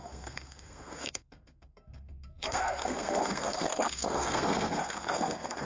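Two sharp bangs about a second and a half apart, followed by loud, confused scuffling and commotion.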